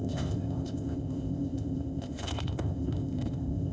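A steady low hum, with a few short light clicks, the sharpest a little past the middle.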